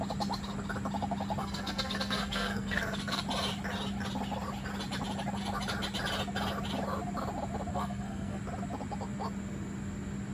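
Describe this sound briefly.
White-breasted waterhens calling.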